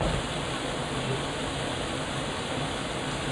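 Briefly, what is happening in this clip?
Steady hiss of a pot of pasta boiling and mushrooms and ham frying on a gas hob.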